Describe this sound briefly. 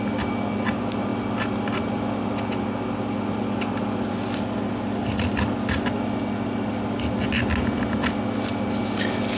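Light scrapes and scattered small ticks of a blade and paper towel working old hide glue off an acoustic guitar's neck dovetail, over a steady low hum.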